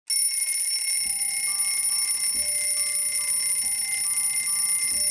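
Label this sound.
alarm clock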